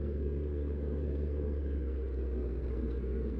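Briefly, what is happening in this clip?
Kawasaki ZX-10R's inline-four engine running at low revs as the bike rolls slowly, a steady, deep engine note.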